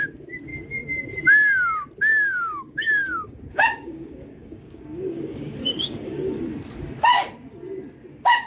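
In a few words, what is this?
bird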